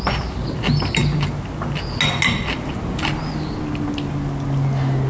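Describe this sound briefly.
Spoon and tableware clinking against a bowl and glass on a wooden table during a meal, scattered sharp clicks over a low steady hum.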